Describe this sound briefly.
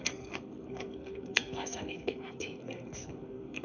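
Close-miked bites and crunchy chewing of whole baby dill pickles, with sharp crunches scattered throughout and wet mouth sounds between them, over a steady low hum.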